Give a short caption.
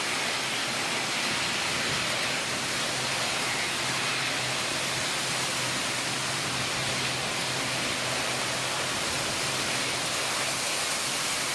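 Steady hiss of heavy rain. Under it.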